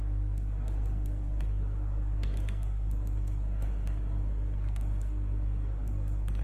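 Scattered clicks from a computer mouse and keyboard over a steady low electrical hum.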